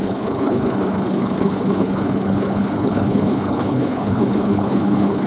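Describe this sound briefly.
Cub Cadet riding mower's 17 hp single-cylinder Briggs & Stratton engine running steadily under load while mowing, an even drone with no popping or misfires.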